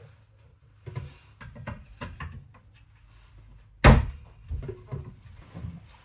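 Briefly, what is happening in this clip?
A square bat being handled, set down onto a potter's wheel head and pressed flat: a run of knocks and scraping.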